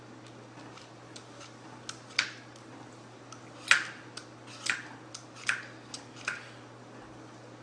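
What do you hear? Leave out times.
Hand-held vegetable peeler scraping the skin off an apple in short strokes, about half a dozen sharp scrapes and clicks.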